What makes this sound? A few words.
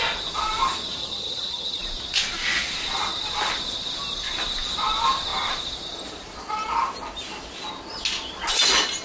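insects and chickens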